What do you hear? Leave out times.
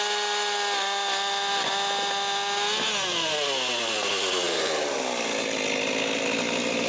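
Gasoline chainsaw at full throttle, its high whine falling in pitch as the chain bites into a log and cuts through.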